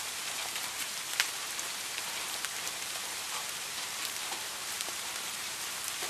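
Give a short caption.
Steady rainfall.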